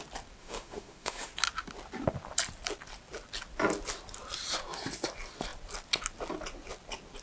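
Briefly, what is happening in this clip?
Close-miked biting and chewing of fried chicken with rice, eaten by hand, with crunches from the crispy fried chicken skin as many irregular sharp clicks.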